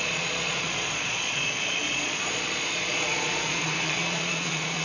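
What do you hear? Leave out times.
Radio-controlled toy helicopter's small electric motors and spinning rotor blades giving a steady whirring buzz as it hovers and flies about, getting a little louder later on.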